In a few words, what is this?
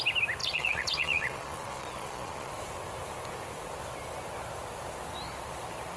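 songbird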